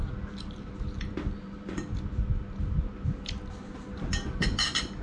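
Wet chewing and mouth sounds of someone eating rice, with a metal spoon and fork clicking and scraping on the plate; a quick run of sharper clinks comes about four to five seconds in.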